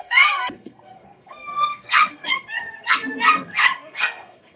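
A litter of German Shepherd puppies whining and yelping at feeding time, begging for the food being carried to them: a quick pair of high cries near the start, then a run of short, high-pitched cries in quick succession through the middle.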